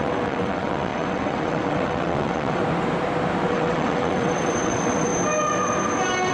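Electric locomotive hauling passenger coaches along a station track, a steady running noise growing slightly louder as it comes closer. About five and a half seconds in, several high tones sound together on top of it.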